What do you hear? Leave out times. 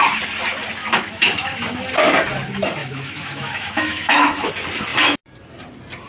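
A flock of desi chickens clucking and calling.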